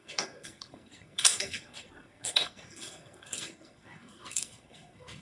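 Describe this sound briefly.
Close-up eating sounds: chewing and mouth clicks mixed with fingers scraping and picking food off a stainless steel plate, heard as short, irregular soft clicks.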